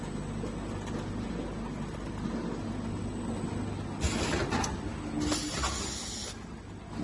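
Vertical packing machine for washing powder running with a steady low hum. About four and a half seconds in, its pneumatic sealing-jaw cylinders let out two bursts of air hiss, the second lasting about a second.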